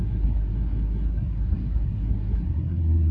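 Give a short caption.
Nissan Skyline R33 GT-R's twin-turbo straight-six (RB26DETT) idling.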